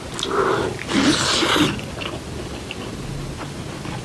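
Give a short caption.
A person chewing and eating a meal close to the microphone: steady wet mouth clicks and smacking, with a few louder, longer spells of biting and crunching.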